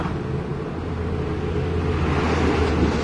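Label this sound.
road traffic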